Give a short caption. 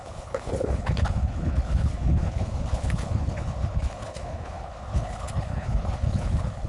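Footsteps on a sandy path with low wind rumble on the microphone.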